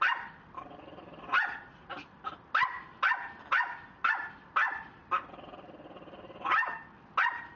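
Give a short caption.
Red-lored amazon parrot barking like a dog.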